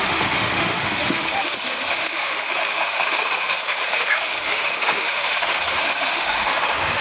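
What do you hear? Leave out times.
Sonalika DI-50 RX tractor's diesel engine running under load as it drives through deep mud.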